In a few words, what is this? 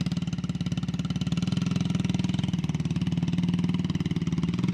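dirt bike engine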